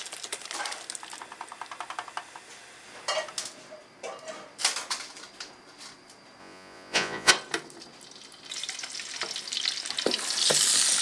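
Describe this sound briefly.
Restaurant kitchen prep.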